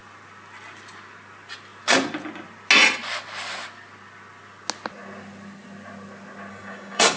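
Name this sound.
handling noise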